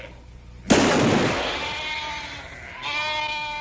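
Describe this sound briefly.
Sheep bleating several times in long, wavering calls.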